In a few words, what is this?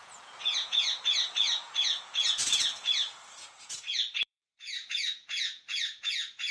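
parakeet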